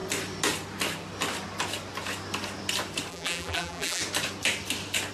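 Metal fork mashing roasted brinjal on a steel plate: light, irregular clicks and taps of the fork on the plate, coming faster in the second half.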